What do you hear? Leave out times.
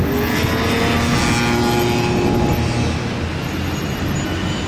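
Wind buffeting the microphone over a steady low roar, with passing road traffic.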